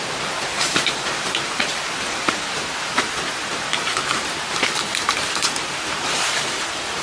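Footsteps on dry leaf litter and twigs, heard as light, irregular clicks and rustles over a steady hiss.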